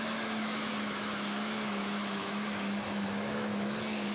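Pro Stock pulling tractor's turbocharged diesel engine at full throttle, dragging a weight-transfer sled down the track, holding one steady high engine note.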